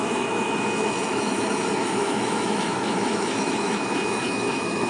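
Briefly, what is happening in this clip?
Hot-air fluid-bed coffee roaster running: its blower drives a steady rush of hot air through the roasting chamber, with a thin steady high whine over it.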